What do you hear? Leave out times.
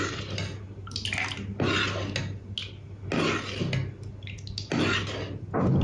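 Steel spoon stirring thickened milk in a kadai, with irregular clinks and scrapes of the spoon against the pan and milk dripping and splashing back off the lifted spoon.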